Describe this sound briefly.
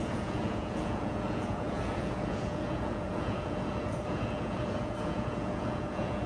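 Factory machinery running steadily: a continuous loud rumble with a faint steady hum and a few faint clanks.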